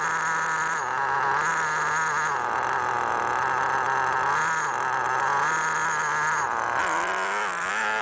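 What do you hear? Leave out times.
HPI MT2 nitro RC monster truck's small two-stroke glow engine screaming at high revs, its pitch stepping up and down with the throttle.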